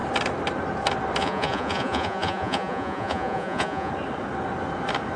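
Steady rumble with a constant hum, broken by a run of sharp, irregular clicks during the first four seconds.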